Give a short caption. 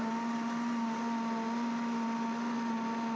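Countertop blender running at a steady speed, blending pumpkin puree.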